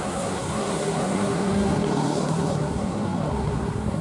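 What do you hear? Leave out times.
Diesel engines of heavy dump trucks working up a road incline, a continuous rumble with traffic noise.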